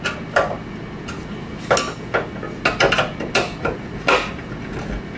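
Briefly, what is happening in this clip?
Screwdriver and metal lamp-fixture parts clicking and clinking irregularly as the housing and yoke of a stage light are worked on by hand.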